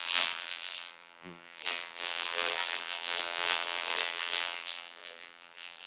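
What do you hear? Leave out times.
Plastic snack wrappers crinkling and rustling as packets are handled in a glass jar.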